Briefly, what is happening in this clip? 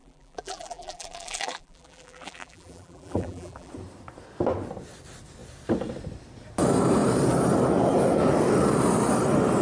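A run of sharp knocks, taps and scrapes of wood and hand tools, including a metal paint can being pried open.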